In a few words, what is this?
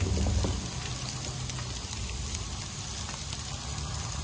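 plow truck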